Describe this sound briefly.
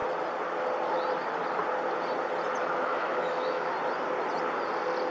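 Steady outdoor background hiss with faint, scattered high chirps of small birds.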